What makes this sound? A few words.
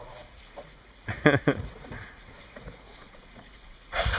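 ATV engine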